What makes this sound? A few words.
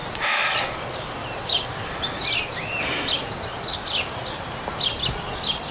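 bird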